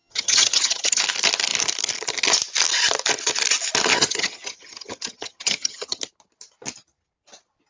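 A foil trading-card pack wrapper being torn open and crinkled: a dense, loud crackle for about four seconds, then a few lighter crinkles that die away about seven seconds in.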